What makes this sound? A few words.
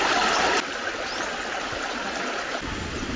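creek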